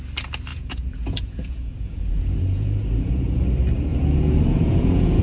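A few sharp clicks as a plastic water bottle is handled, then the low rumble of the car interior swelling steadily louder.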